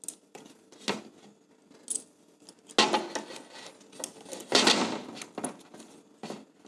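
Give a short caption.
Small clicks, taps and rattles from handling a camera quick-release plate and its small metal 1/4-inch screws, scattered throughout.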